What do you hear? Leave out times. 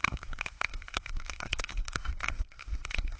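Raindrops tapping on the camera's housing in a dense, irregular crackle, over a steady low rumble.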